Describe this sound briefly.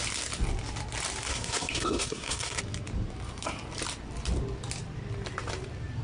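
Plastic sandwich wrapper crinkling as it is torn open and crumpled by hand.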